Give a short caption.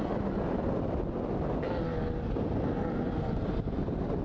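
Motorcycle engine accelerating on the move.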